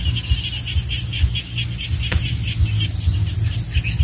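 Crickets chirping in a fast, even pulsing rhythm over a low rumble, with a single click about two seconds in.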